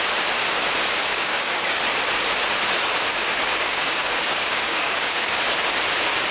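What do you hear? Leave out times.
Intense, constant rain falling on the leaves of mango and papaya trees: a steady, even hiss with no breaks.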